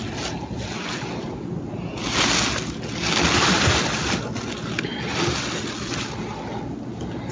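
Leafy greens and a cardboard box insert being handled, making a papery rustle and scrape. It comes in two stretches, the louder one about two seconds in and a shorter one about four and a half seconds in.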